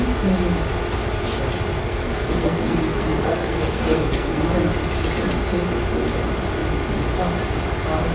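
A steady low hum with a constant tone, faint murmured voices under it, and a few light clicks of small tools handled on a table, one plainer near the end.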